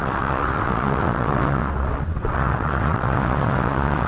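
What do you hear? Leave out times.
Wind rushing over the microphone of a hang glider's keel-mounted camera in a fast final glide.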